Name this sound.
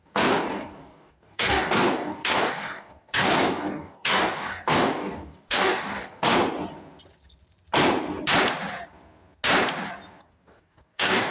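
pistol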